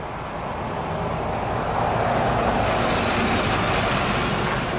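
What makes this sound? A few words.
bus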